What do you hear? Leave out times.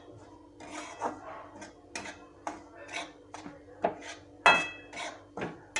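Flat metal spatula scraping and stirring dry semolina in a metal kadhai while it dry-roasts.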